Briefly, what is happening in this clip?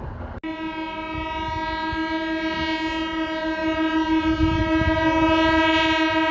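An express train's coaches rush past on a steel truss rail bridge.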